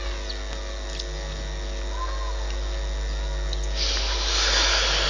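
Steady electrical hum of a microphone and PA system with faint distant voices during a pause in Quran recitation. About four seconds in comes a breathy rush lasting a couple of seconds as the reciter draws breath close to the microphone before the next verse.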